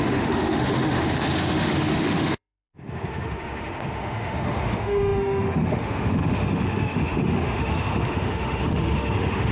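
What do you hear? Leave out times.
Heavy diesel log truck engine running steadily as the loaded truck creeps along.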